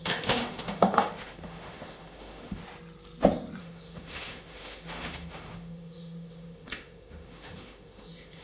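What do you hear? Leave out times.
Water splashing with clinks and knocks of dishes.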